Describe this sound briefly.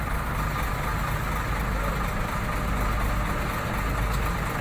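Heavy diesel trucks idling with a steady low rumble, broken by a few sharp knocks.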